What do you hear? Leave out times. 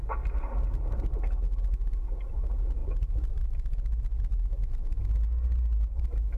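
Tow boat's engine running at low speed: a steady low rumble.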